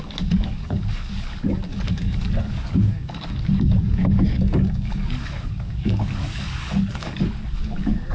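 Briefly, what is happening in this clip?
Small waves lapping and slapping against a boat's hull in irregular knocks and splashes, over a low steady hum.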